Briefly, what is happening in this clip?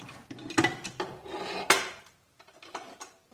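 Metal clinks, scrapes and clunks as the top cover of a Ford Ranger's T5 five-speed manual transmission is rocked loose and lifted off the gearcase. The sounds come in bunches.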